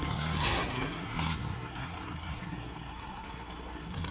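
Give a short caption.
Kubota M6040 SU tractor's four-cylinder diesel engine running steadily under load while it pushes soil with its front blade.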